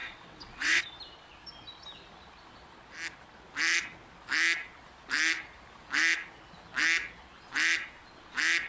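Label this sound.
duck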